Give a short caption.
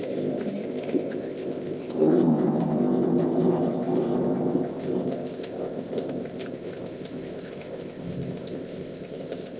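Steady heavy rain hissing, with rolling thunder rumbling in several long swells.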